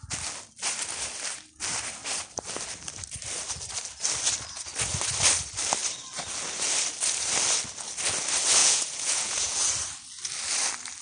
walking through autumn leaves
Walking through the crunchy autumn leaves
autumn, crunch, crunchy, foot, footstep, leaf, leaves, trees, walk, walking